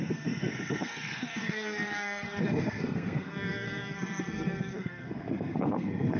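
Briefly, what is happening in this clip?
A small propeller plane flies overhead, its engine drone falling slightly in pitch as it passes.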